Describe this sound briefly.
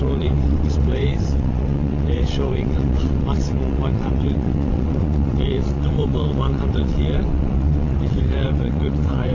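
Steady low road and engine rumble heard inside a 4x4 car driving on winter tyres over packed snow and ice.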